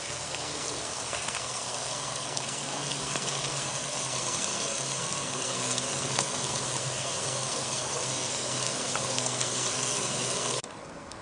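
Marinated meat sizzling on the grate of a charcoal grill over hot coals, a steady sizzle that cuts off abruptly near the end, leaving a much quieter background.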